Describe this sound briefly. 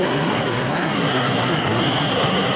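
Steady loud noise of passing vehicles.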